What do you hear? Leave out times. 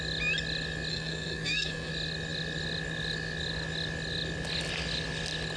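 Night insect chorus.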